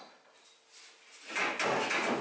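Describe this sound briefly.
Steel repair panel sliding and scraping against the body of a 1973 VW Bay Window campervan below the rear side window as it is offered up for fitting: several scraping strokes with short pauses between them.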